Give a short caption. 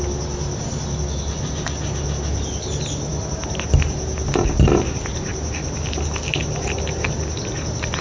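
A calico cat chewing the last scraps of raw meat and licking a ceramic plate clean, heard close up as wet smacking and lapping clicks. A few louder knocks come against the plate.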